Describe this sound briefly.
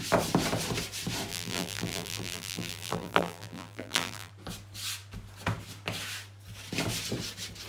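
Rubbing, pressing and tapping as hands work floured somsa dough on a wooden table, over a low steady hum.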